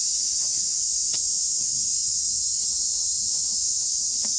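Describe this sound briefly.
A chorus of insects makes a steady high-pitched drone throughout, with scattered faint clicks and rustles over it.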